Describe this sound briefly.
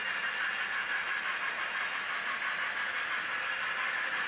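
Model train running on the layout track, pulling boxcars: a steady whirring of the locomotive motors and wheels on the rails, with a fine rapid clicking.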